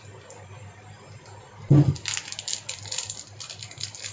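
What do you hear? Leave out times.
Plastic tamarind sachet being handled and unwrapped.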